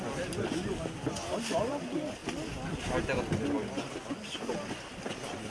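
Indistinct chatter of several men talking at a distance from the microphone, with wind rumbling on the microphone.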